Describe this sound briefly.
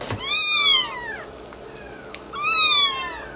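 Newborn kitten mewing.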